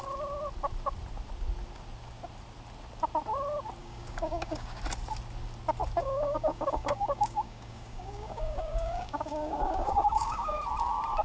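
Chickens clucking: a few short calls in the first half, then a longer, wavering drawn-out call from about eight seconds in.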